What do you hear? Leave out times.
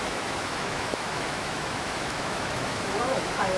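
Steady hiss of heavy rain.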